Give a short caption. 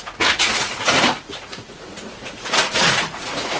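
Crinkly rustling and handling noises as spilled candies are gathered up off the floor: a string of short rustles.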